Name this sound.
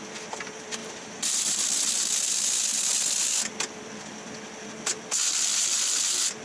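welder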